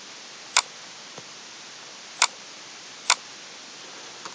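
Three sharp computer mouse button clicks, a second or so apart, with a few fainter ticks between, over near silence.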